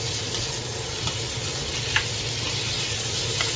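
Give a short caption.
Sliced Korean zucchini and onion sizzling in a nonstick frying pan as they are stirred with wooden spoons, with a steady hiss and scattered sharp clicks of the wood tapping the pan.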